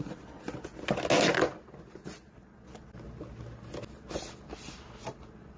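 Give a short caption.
Hands handling skincare packaging: cardboard, product cartons and a plastic pouch rustle and tap in scattered small clicks.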